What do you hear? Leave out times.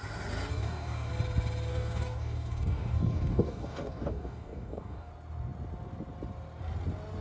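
Bobcat 642B skid steer loader's engine running.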